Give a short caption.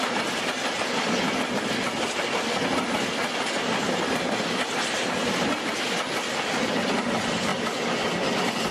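Freight train of railway tank wagons rolling steadily past, their wheels running on the rails in a continuous, even rolling noise.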